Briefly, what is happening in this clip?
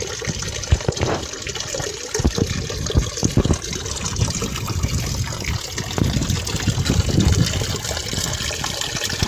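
Water from a stone fountain spout splashing steadily into a stone basin of standing water, a continuous trickling pour.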